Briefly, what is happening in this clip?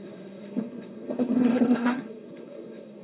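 A few sharp knocks and clinks of utensils against a steel mixing bowl as ingredients go in.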